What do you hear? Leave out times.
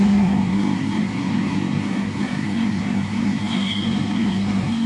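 ECM Casa IV espresso machine's vibratory pump buzzing steadily while it pulls a shot of espresso.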